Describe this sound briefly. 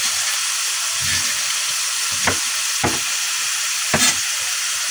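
Kitchen knife cutting peeled mango into cubes on a wooden chopping board.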